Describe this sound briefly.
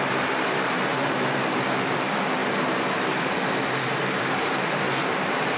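Steady, unchanging machine noise, an even hiss-like whir with a faint low hum.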